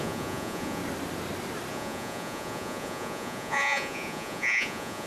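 A woman's voice coming faintly and tinnily through a smartphone's small loudspeaker over a VoIP video call: two or three short high-pitched utterances in the second half, after a quiet start.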